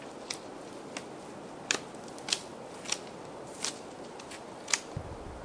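Skrama bush knife shaving bark off a branch: a series of about eight short, sharp scraping strokes, roughly one every two-thirds of a second.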